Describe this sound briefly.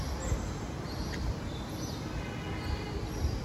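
Steady low background rumble with many short, high, falling chirps scattered through it.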